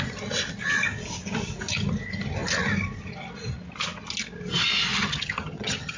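A man chewing a mouthful of biryani: irregular soft, wet mouth clicks and smacks.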